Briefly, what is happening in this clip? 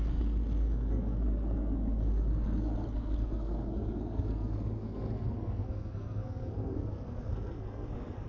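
A 1990 Geo Tracker's four-cylinder engine revving as the 4x4 drives through a muddy puddle.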